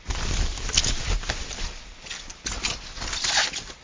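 Crinkling and rustling of a large white plastic protective bag being pulled off a bass guitar and handled, in irregular strokes with some dull low bumps in the first second or so.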